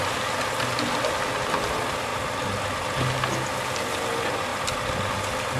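Heavy dump truck's diesel engine running steadily while the truck unloads a load of soil.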